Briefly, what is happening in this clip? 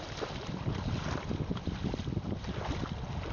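Choppy river rapids rushing and slapping against a kayak riding through a wave train: a continuous loud rush of water broken by many small splashes.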